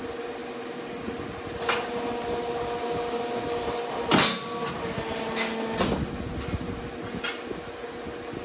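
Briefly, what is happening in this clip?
Steel-bending press working over its steady running hum.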